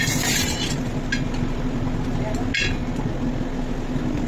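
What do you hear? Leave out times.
Kitchen utensils and dishes clinking.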